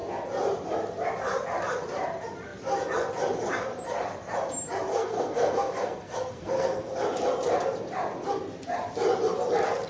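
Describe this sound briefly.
Dogs barking in a shelter kennel block, many barks following one another and overlapping with hardly a pause.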